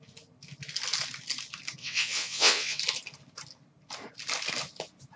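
Foil wrapper of a 2014-15 Upper Deck Masterpieces hockey card pack crinkling as it is handled and torn open, in two bouts: a longer one about a second in and a shorter one near the end.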